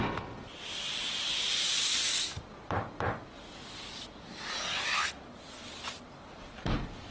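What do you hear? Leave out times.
Handling sounds of an ASUS ROG gaming laptop.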